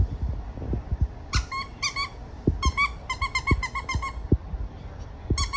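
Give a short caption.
Dog squeaky toy squeezed in quick series of high, even-pitched squeaks.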